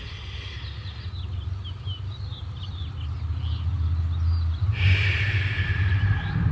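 A man breathing slowly and deeply: one long breath at the start and another about four and a half seconds in, over a steady low rumble, with faint bird chirps between the breaths.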